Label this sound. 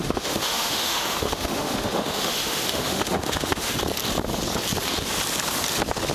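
wind noise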